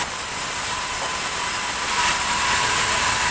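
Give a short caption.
Sawmill vertical band saw running, its blade ripping through a log fed along the table.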